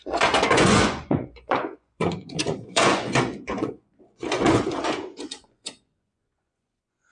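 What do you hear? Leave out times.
Steel mower deck of a 1989 Craftsman lawn tractor being tipped over and set down on a diamond-plate steel table: a run of scrapes, clanks and thunks.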